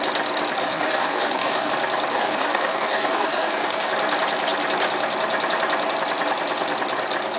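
Janome 4618 domestic sewing machine running steadily with rapid needle strokes as it stitches an automatic buttonhole with the R buttonhole foot.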